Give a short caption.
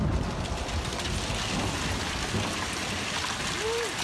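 Heavy rain falling steadily during a thunderstorm.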